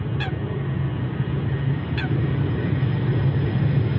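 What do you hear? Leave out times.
Four-engined BAe 146-family jet on its takeoff run at full power.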